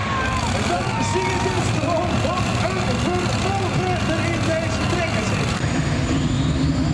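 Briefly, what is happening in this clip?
Multi-engine modified pulling tractor launching down the track.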